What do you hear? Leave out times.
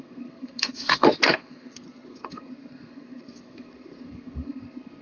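A hot glue gun and small parts handled on a wooden workbench.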